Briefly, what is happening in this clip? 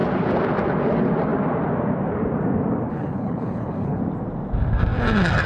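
Salvo of 220 mm rockets launching from BM-27 Uragan multiple rocket launchers. The rocket motors' roar fades as they climb away.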